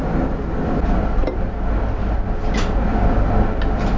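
A steady low rumble with a few light clicks scattered through it, as metal parts of the controller housing are handled.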